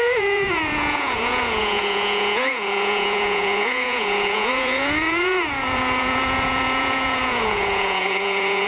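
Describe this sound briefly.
Traxxas Slayer 4x4 RC truck's nitro engine, heard close up from a camera mounted on the truck.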